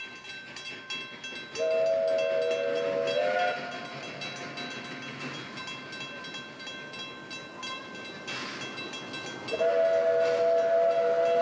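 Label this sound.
steam whistle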